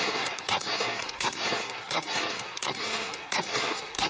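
Beretta A300 Ultima Patrol gas-operated semi-automatic 12-gauge shotgun firing heavy loads in rapid succession: seven shots about two-thirds of a second apart, each followed by ringing echo that fills the gaps.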